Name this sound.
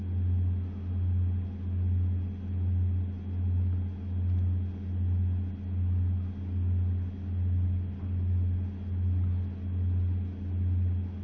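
hum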